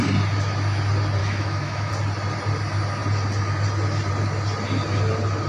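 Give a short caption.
Steady low machine hum with a thin, constant higher whine over it, the running noise of kitchen machinery such as a fan or refrigeration unit.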